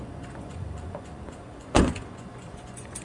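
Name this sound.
thump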